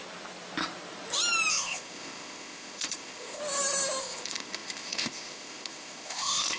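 Kitten meowing: three short mews that rise and then fall in pitch, a couple of seconds apart, with sharp clicks and taps between them.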